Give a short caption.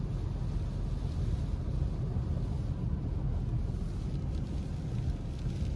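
Steady low rumble of road and tyre noise heard from inside a moving car on a rain-soaked road.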